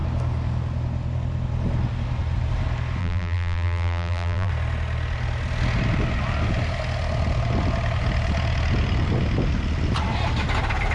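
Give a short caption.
A John Deere 6400 tractor's 4.5-litre four-cylinder diesel engine idling steadily.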